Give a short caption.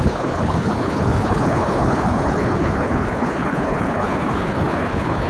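Ocean surf breaking and washing up a sand beach, a steady rush of waves, with wind on the microphone.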